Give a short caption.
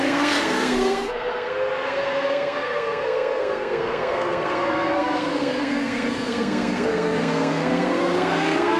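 Several superbike racing motorcycle engines at high revs passing on track, their pitch rising and falling as they go by and change gear.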